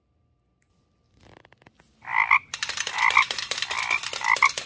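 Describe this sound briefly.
Wind-up tin frog toys running.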